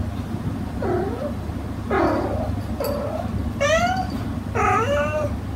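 Mother cat meowing, calling to her kittens on the other side of a closed door: a run of short meows about one a second, rising then falling in pitch, getting louder toward the end.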